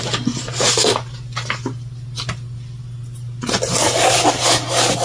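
A cardboard shipping box being opened by hand: its flaps scrape and rustle in short bursts, go quiet for about a second and a half midway, then rustle and scrape again more busily.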